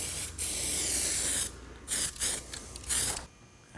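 Aerosol can of Medallion Rubber Seal RS-512 weld-through primer spraying in bursts: a short hiss, a longer one of about a second, then three brief puffs. It is laying a light coat of primer onto bare steel panel.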